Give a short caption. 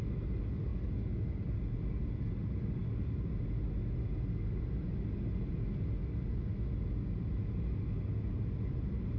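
Cabin noise of a Boeing 737-500 on approach, heard from a window seat beside the engine: a loud, steady low rumble of airflow and its CFM56-3 turbofan engines, with a faint steady whine on top.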